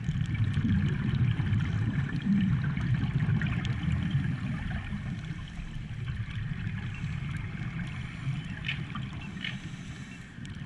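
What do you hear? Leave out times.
Muffled underwater sound through a dive camera's housing: a low, swelling rumble of moving water and scuba bubbles gurgling, with scattered small clicks.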